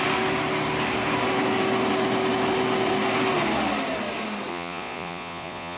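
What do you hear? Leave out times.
Hoover Futura upright vacuum cleaner switched on suddenly and running loud with a steady motor hum and a high whine. The sound swells and dips in a slow rhythm as it is pushed back and forth over carpet.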